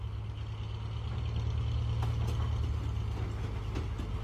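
Large truck engine running steadily at low revs, with a few faint clicks over it.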